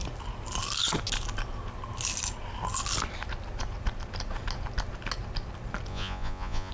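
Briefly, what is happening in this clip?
Someone biting into and chewing fried chicken coated in seasoning powder, close to a clip-on microphone, with many small crunches.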